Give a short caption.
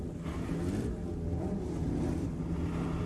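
Historic racing car engines running loudly in a paddock, idling with repeated revs that rise and fall.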